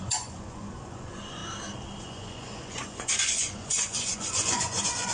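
Kitchen utensils clinking and scraping against dishes, in a quick run of rattling strokes that starts about two and a half seconds in, after a single sharp tick near the start.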